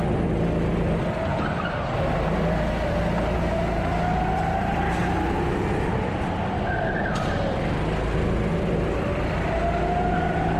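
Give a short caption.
Sodi 270 cc four-stroke kart engine running at speed.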